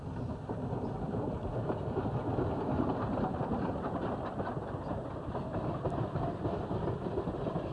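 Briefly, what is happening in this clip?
2-8-0 steam locomotive No. 38 passing close by with its passenger coaches.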